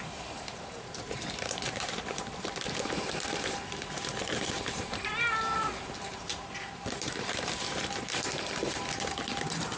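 Cats eating dry kibble off a concrete step: scattered crunching clicks, with one short meow about five seconds in.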